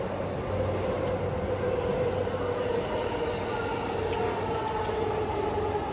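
Keihin-Tōhoku line electric commuter train running past on the adjacent track, its motors giving a whine that slowly falls in pitch over the noise of the wheels on the rails.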